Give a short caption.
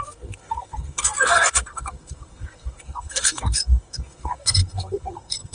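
Light scattered clicks and clinks.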